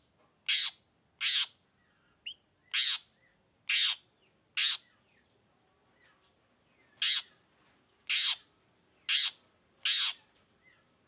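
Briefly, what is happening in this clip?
Long-tailed shrike calling.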